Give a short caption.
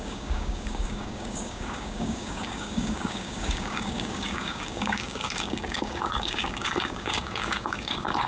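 Silicone whisk stirring thick chocolate brownie batter in a glass bowl.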